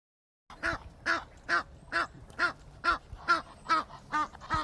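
A goose honking: about ten short, even calls at just over two a second, starting after a brief silence.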